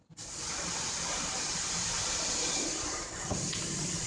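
A brief gap of near silence, then a steady hiss of background noise, with a couple of faint clicks about three and a half seconds in.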